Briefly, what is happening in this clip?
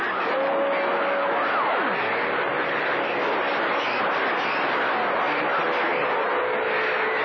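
CB radio receiving skip on channel 28: garbled, unintelligible voices under heavy static.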